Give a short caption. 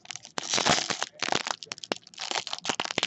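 Trading-card pack wrapper being torn open and crinkled by hand: a rapid, irregular run of crackles and rips.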